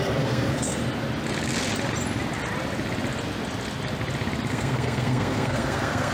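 A motor vehicle's engine running steadily nearby, a low hum under outdoor background noise.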